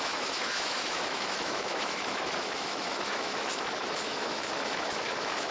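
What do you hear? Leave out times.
Outboard motor of a speedboat running at speed, mixed with rushing water from the wake and wind buffeting the microphone.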